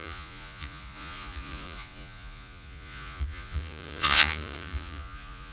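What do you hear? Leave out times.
Off-road dirt bike engine running and changing pitch over a rough dirt trail, heard from a camera mounted on the bike. Sharp knocks and rattles come from the bumps.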